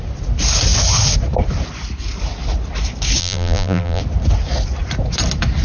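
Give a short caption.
4 mm nylon paracord being drawn through and around a plastic one-touch collar buckle by hand.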